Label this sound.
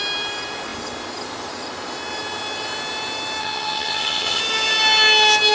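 RC airplane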